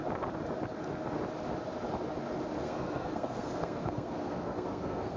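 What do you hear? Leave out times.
Steady rush of wind buffeting the microphone and water washing along the hull of a moving passenger boat, with a faint hum from the boat's engine underneath.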